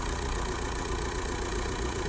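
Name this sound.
diesel engine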